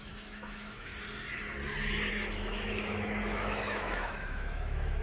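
A car driving past on the street: engine rumble and tyre noise that grow louder over the last few seconds.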